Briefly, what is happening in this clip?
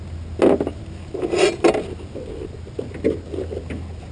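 Knocks and clatter on the seat of an aluminum boat as a freshly caught crappie is handled and laid on a measuring ruler.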